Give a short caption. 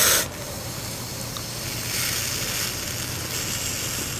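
Hognose snake hissing defensively with its neck flattened: two long hisses.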